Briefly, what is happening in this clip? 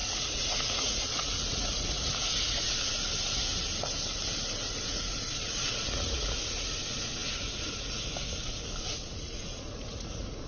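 Butter and chopped garlic sizzling as they melt in a stainless steel pot on a portable gas camp stove, with a few sharp clicks of a utensil against the pot.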